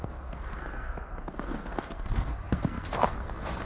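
Footsteps crunching in snow as someone walks at an even pace, about two or three steps a second, over a steady low rumble.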